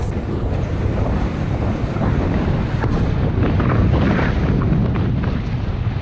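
Wind buffeting the microphone of a camera carried on a moving bicycle: a loud, steady rumble from the rush of air while riding.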